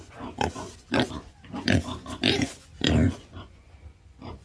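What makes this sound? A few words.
animals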